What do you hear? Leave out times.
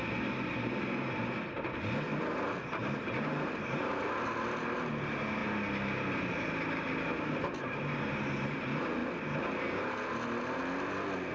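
Stockcar engine heard from inside the cockpit, revving up and down through the corners.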